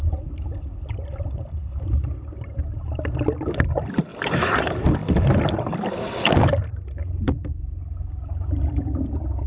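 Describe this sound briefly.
Sea water splashing and sloshing over a waterproof action camera as it breaks the surface, in three noisy spells.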